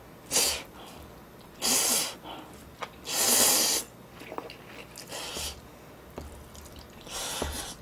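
Instant ramen noodles slurped off chopsticks in about six short noisy draws, one to two seconds apart.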